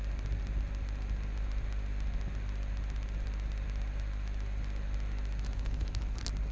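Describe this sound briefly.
Steady low rumbling background noise from the recording microphone.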